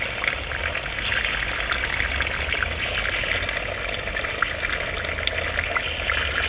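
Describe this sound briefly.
Running water: a steady trickling and splashing hiss full of small droplet clicks, over a low rumble.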